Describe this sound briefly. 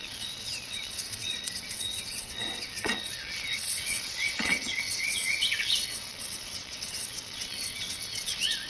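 A background track of birds chirping over and over. Under it, a steady hiss of chicken breast frying in butter.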